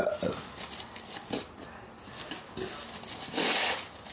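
A person blowing their nose hard into a paper napkin about three and a half seconds in, one noisy blast lasting about half a second. A couple of short vocal sounds come at the very start.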